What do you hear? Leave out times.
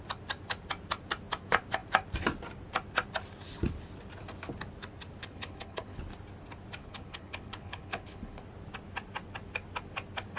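Ink dauber dabbed quickly along the edge of embossed cardstock.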